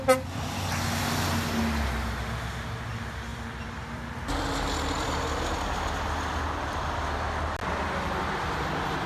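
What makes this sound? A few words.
truck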